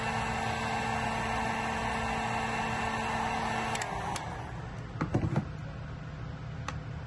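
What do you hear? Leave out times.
Electric heat gun running, its fan motor blowing with a steady whine as it shrinks heat-shrink tubing over a wire's bullet connector.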